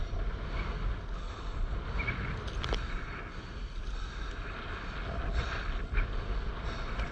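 Wind buffeting the camera's microphone over the rush of breaking whitewater as a stand-up paddleboard rides a wave, with a few sharp clicks along the way.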